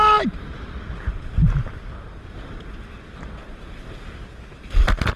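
Dart 18 catamaran hull rushing through choppy water under sail, with steady spray and wind noise on the microphone and a low thump about one and a half seconds in. A quick cluster of sharp knocks comes near the end.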